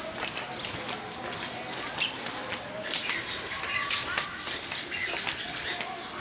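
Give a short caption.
Insects trilling steadily at a high pitch, with short chirps repeating at irregular intervals; faint footsteps on paving can be heard beneath.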